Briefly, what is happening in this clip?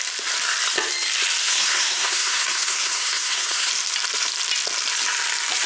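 A tied pork roast sizzling in hot oil in the bowl of a Cookeo multicooker on its browning setting: a loud, steady frying hiss.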